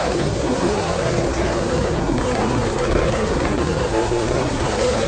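Brushless motors and propellers of a small racing quadcopter (Cobra 2204 2300kv motors with 5045 bullnose props) whining loudly, the pitch wavering up and down with the throttle, over heavy wind rush on the onboard microphone.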